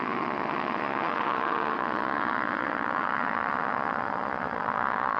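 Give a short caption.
Electric RC model RV-9 airplane flying overhead: a steady propeller and motor drone that swells and fades as it passes.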